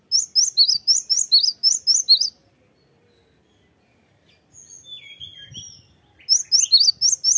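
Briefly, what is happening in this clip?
Cinereous tit singing.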